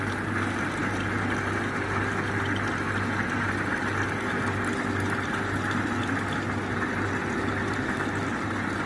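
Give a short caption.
Vacuum filtration of acetone leaf extract through a Buchner funnel: a steady watery rushing hiss of the suction drawing filtrate into the flask.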